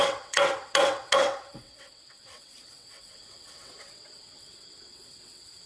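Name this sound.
hammer and chisel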